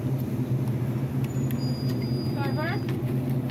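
Steady low hum of convenience-store counter machines, with scattered light clicks and a brief distant voice about two and a half seconds in.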